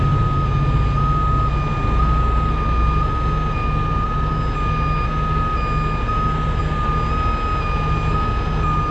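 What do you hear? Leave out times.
Heavy tow truck's diesel engine running steadily.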